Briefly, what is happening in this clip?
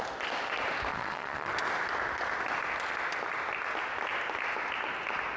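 Audience applauding.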